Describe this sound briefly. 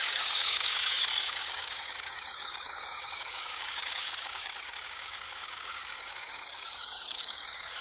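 Small electric RC drift car running, modified to run on three Li-ion cells: a motor whine with tyre and chassis noise.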